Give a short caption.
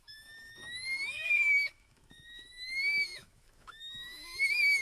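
An animal's high calls.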